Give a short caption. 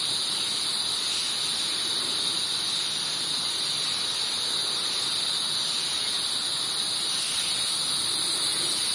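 Rainforest insect chorus: a steady, shrill, high-pitched drone with no breaks.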